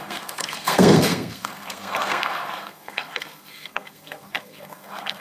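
A loud thud about a second in, followed by a brief rustle and a few scattered small clicks over a faint steady hum.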